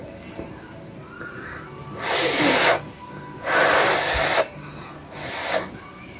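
A child slurping noodles off chopsticks: three airy slurps in the second half, the last one shorter and softer.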